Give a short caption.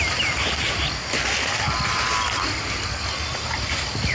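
Dry field stubble rustling and crackling as a calf grazes and steps through it, with a few short high chirps in the background.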